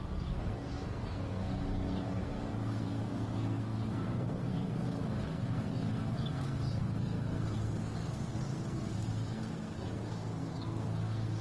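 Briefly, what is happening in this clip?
Outdoor natural ambience.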